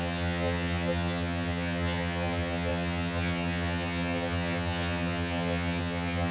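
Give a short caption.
Steady rushing of river water, with a strong low rumble.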